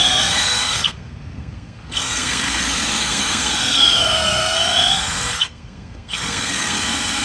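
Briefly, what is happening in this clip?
Milwaukee M12 cordless drill running a twist bit into a block of wood in five bursts with short pauses between them. Its motor whine dips in pitch and recovers as the bit bites in and the load rises.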